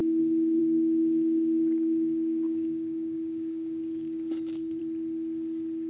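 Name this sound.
healing instrument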